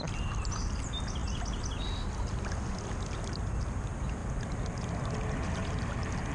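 Steady rushing of a trout stream's flowing water, with two short sharp knocks right at the start.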